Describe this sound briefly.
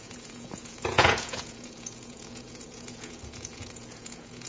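Butter sizzling in a cast iron skillet under a toasting sandwich: a steady fine crackle.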